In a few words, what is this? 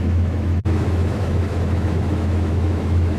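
ferry engine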